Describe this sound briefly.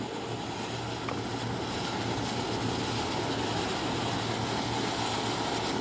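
Ground fountain firework spraying sparks with a steady hiss.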